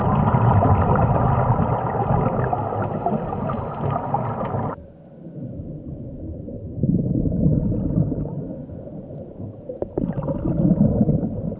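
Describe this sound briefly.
Muffled underwater noise picked up through an action camera's housing: a continuous low rumble of water and bubbles, with three stretches of a steady whine.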